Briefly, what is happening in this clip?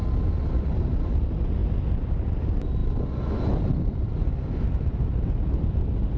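Riding on a Yamaha MT-09's 847 cc three-cylinder engine, with heavy wind rush over the action camera's microphone covering most of the engine note.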